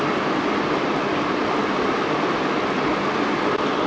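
Steady background noise: an even, unchanging hiss with no distinct events.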